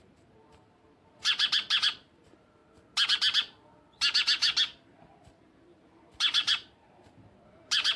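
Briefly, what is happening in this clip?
House sparrow calling: a series of about twenty short, harsh chirps at irregular intervals, some in quick pairs.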